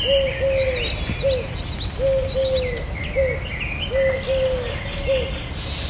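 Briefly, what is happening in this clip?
Birdsong.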